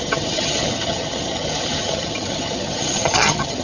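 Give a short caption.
Raw steaks sizzling on the hot stamped steel grill plate of a Coleman RoadTrip Party propane grill, starting suddenly as the first steak goes down, with a steady hiss.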